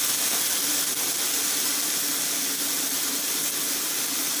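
Pork spareribs, onion and garlic sizzling in a hot wok, the splash of added water hissing off as steam; a steady, even hiss with a faint steady hum underneath.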